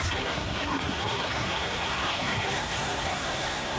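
CRH380A high-speed electric train passing at speed: a steady rush of air and rail noise. It drops sharply in loudness just after the start, then holds steady.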